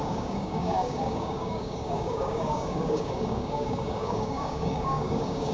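Dark-ride car running steadily along its track: a continuous low rumble with a faint steady hum.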